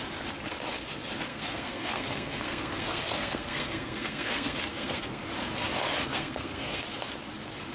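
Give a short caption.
Fabric rustling and crinkling, with scattered small clicks, as hands turn a sewn bag of PUL (polyurethane-laminated fabric) and cotton right side out through the opening in its zipper seam.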